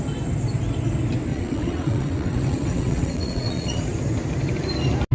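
Busy street traffic: motorcycle and car engines running close by in a steady rumble, broken by a split-second gap near the end.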